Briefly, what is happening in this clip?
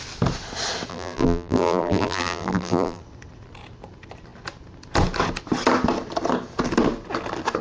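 Plastic shrink-wrap crinkling and tearing as a sealed trading-card box is unwrapped and opened, in irregular bursts of rustling with sharp crackles.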